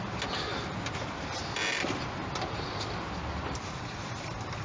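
Socket wrench working a bolt into a new water pump: scattered small metal clicks, with one short louder rasp about two seconds in.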